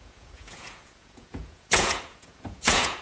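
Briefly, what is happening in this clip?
Pneumatic nail gun firing about ten nails through plywood into a wooden frame. It fires a quick run of six shots.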